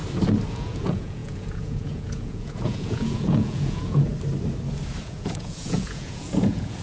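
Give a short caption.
A car running at low speed, heard from inside the cabin: a steady low engine and road hum, broken by several short knocks and thumps.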